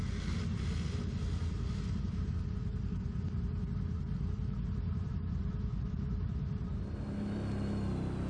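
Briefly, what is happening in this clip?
ATV engine running under load, its pitch rising and falling with the throttle.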